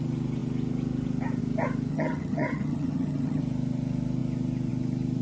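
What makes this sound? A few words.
dog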